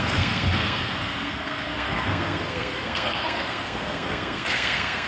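Ice rink game sound: a steady wash of skates on ice and distant players' voices, with two sharp cracks from sticks and puck in play, about three and four and a half seconds in.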